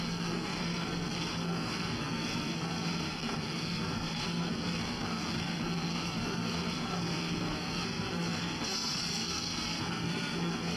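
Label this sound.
milking machine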